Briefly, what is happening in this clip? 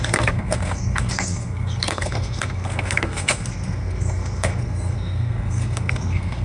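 Irregular clicks, rubs and squeaks of a soaped foam Grip Puppy cover being slid and worked onto a motorcycle's handlebar grip by hand, over a steady low hum.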